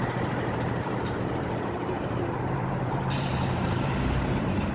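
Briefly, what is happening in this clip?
NefAZ 5299 city bus pulling away from a stop, its engine running with a steady low hum that weakens as the bus moves off.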